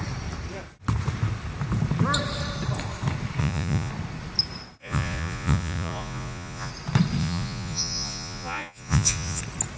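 Basketballs bouncing on the court in a large empty arena, with distant voices of players. The sound drops out briefly three times.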